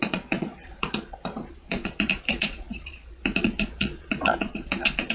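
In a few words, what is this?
tactile switch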